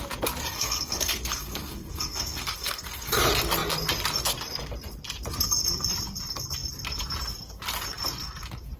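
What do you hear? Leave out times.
Kittens playing with a plastic ball-track toy: the ball rattles around the plastic track, and paws click and knock on the plastic and on the wire crate.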